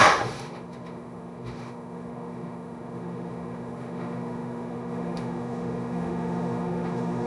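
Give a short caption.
Microwave oven humming steadily with two light bulbs inside.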